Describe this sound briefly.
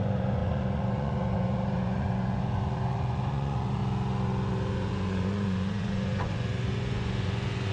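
Car engine running steadily at a near-constant speed.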